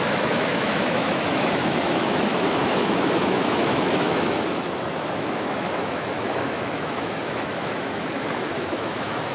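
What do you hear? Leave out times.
Mystic Falls, a 70-foot cascade on the Little Firehole River, rushing steadily as the water pours over several levels.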